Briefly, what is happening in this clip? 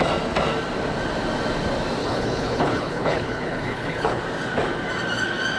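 JR Central 313 series electric multiple unit pulling into the platform, its wheels clicking irregularly over rail joints over a steady rolling rumble.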